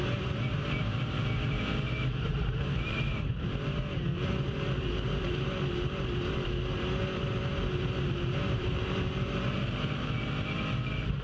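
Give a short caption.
Dirt-track race car engine heard from inside the cockpit at racing speed, running loud, its pitch climbing and dropping again several times as the driver goes on and off the throttle around the laps.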